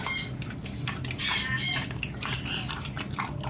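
Pet pig eating soft wet food from a stainless steel bowl: chewing with irregular clicks of snout and food against the metal.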